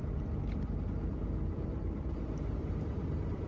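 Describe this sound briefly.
Mercedes-Benz O405NH city bus engine running steadily under way, heard from inside the cabin as a deep, even drone.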